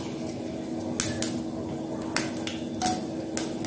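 Mustard seeds crackling in hot oil for a tadka: a handful of separate sharp pops, about five in four seconds, over a faint steady hum.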